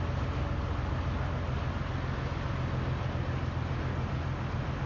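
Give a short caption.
Cross-river ferry's engine running steadily with a low drone, heard on board with a haze of water and wind noise over it.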